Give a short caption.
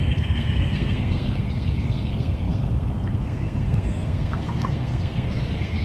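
Spring swamp ambience.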